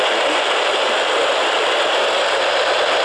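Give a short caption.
Midland weather radio's speaker giving out a steady hiss of static while tuned to a weak NOAA Weather Radio channel, with no clear voice coming through.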